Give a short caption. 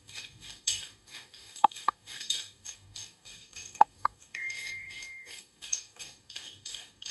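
Small metal clicks as a pipe wrench's hook jaw is run into its frame by turning the knurled adjusting nut, a quick steady run of ticks.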